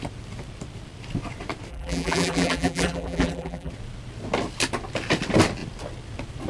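Cardboard toy box and its plastic packaging rustling and scraping as the contents are worked loose and pulled out, in two bursts of crackling a few seconds apart.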